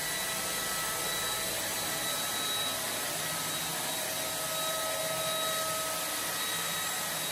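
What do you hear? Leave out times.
Homemade robot vacuum cleaner running, its brushless suction fan motor making a steady rush of air with a high whine whose pitch wavers slightly.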